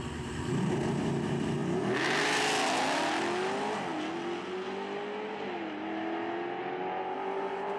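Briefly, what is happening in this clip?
Two drag cars, a Dodge Charger and an older muscle car, rumbling at the starting line.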